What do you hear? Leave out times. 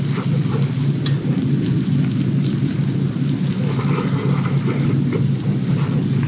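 Sliced zucchini sizzling in a skillet on a camp stove.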